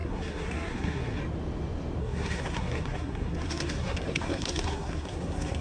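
Small hooked sea bass splashing at the surface as it is reeled in, a run of crackling splashes from about two to five seconds in, over a steady low rumble.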